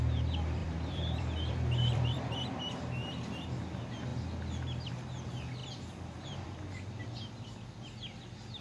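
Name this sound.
chicks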